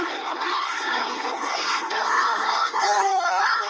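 A large group of children reading their lessons aloud at the same time, many loud, high, overlapping voices without a break.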